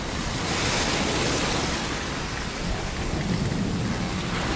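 Storm ambience: a continuous low rumble of thunder under a steady hiss of rain and wind.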